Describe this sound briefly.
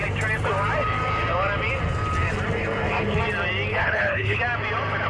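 Indistinct voices coming over a truck's CB radio.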